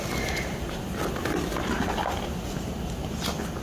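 Plastic sleeves of a ring binder turned and handled, giving a few faint crinkles and light taps.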